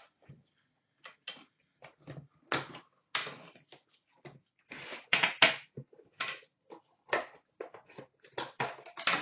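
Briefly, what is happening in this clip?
A trading-card box and its metal tin being handled and set down on a glass counter: a run of irregular rustles, scrapes and small knocks of cardboard and tin.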